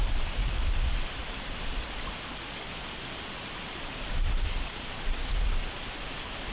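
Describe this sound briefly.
Wind buffeting the microphone in gusts.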